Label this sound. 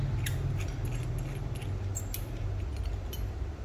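RCA plug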